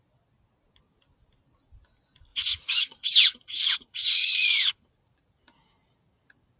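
Mouth-blown fox call whistle giving five quick squealing, wailing notes about halfway through, several sliding down in pitch and the last one drawn out longest: a distress-style call to draw in foxes.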